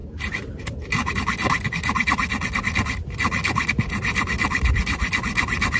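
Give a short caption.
Metal-cutting jigsaw blade in a Leatherman Surge multitool sawing through a wet, rusty iron nail.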